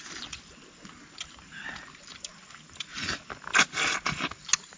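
People eating by hand: chewing and mouth smacks, with a run of short clicks and smacks that is busiest between about three and four and a half seconds in.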